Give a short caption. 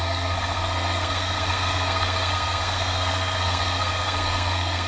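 County 1454 four-wheel-drive tractor's diesel engine running steadily under ploughing load, heard close to its upright exhaust stack.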